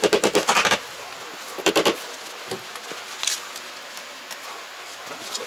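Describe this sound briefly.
A few sharp knocks.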